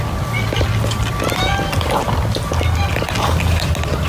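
Cat crunching dry kibble: irregular sharp crunches and clicks as it chews.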